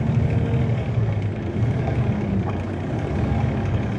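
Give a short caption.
Kramer 5035 compact wheel loader's diesel engine running as the machine works and manoeuvres, its level rising and falling several times with the load.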